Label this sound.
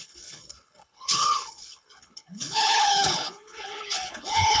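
goat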